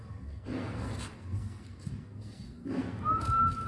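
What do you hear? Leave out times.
Knocks and rustles of a flat stick being poked against and into a wire cage trap that holds a large rat.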